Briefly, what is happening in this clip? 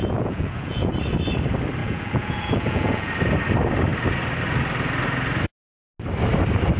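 Wind buffeting the microphone on a moving motorcycle, with road and traffic noise underneath.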